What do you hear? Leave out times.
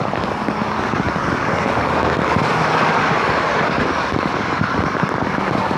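Torrential rain.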